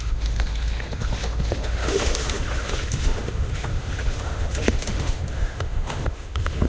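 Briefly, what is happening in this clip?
Wind rumbling on the microphone over water sloshing and splashing as hands work in a shallow stream releasing a trout, with jacket sleeves rustling close by.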